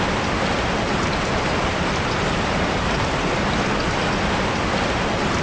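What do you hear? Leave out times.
Steady rain falling, a dense even hiss.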